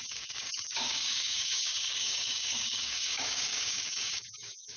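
Jerk-marinated skirt steaks sizzling on a hot grill grate, a steady hiss that drops away sharply about four and a half seconds in.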